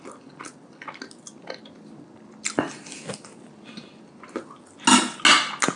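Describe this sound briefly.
A man chewing a mouthful of roast chicken with his mouth closed: wet clicks and smacks of the mouth.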